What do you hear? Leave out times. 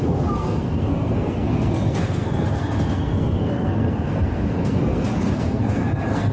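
Alstom Citadis tram running along its track, heard from the driver's cab: a steady rumble of wheels on rail. A few sharp clicks come through, and a faint high whine rises and falls.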